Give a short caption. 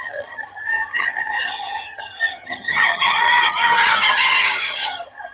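Roosters crowing and clucking.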